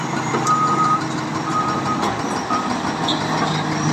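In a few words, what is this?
bulldozer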